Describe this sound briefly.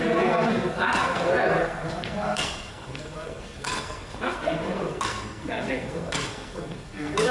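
Badminton rackets striking shuttlecocks, sharp hits at irregular intervals, echoing in a large sports hall, with voices in the background.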